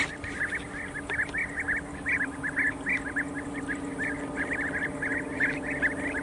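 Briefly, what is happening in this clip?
A flock of European bee-eaters calling at their colony.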